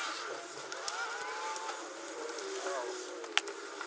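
Cards being pulled from the tight slots of a Louis Vuitton Pocket Organiser and slid into a small card holder: faint, drawn-out squeaks as they rub out of the slots, and one sharp click near the end.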